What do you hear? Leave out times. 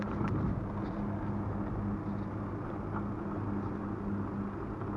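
Raleigh Redux bicycle rolling along asphalt.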